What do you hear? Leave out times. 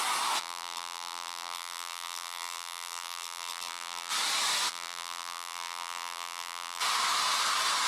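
Steady, loud hiss of steam venting from the open cylinder drain cocks of BR Standard Class 4 2-6-4 tank locomotive 80072 as it moves slowly off.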